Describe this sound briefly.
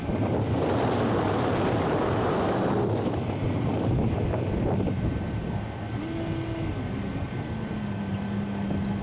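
Car driving, heard as a steady rush of road and engine noise with wind buffeting the microphone.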